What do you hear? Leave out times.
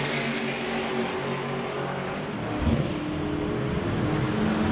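Racing car engines running in a pit lane, their revs rising and falling.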